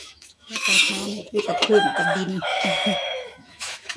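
A rooster crowing, with a woman's voice briefly over it.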